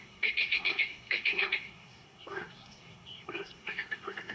Chemin des Ronferons, Merville-Franceville-Plage, France - Frogs
Frogs during the Covid-19 pandemic, Zoom H3VR, Binaural
France métropolitaine, France, 23 April 2020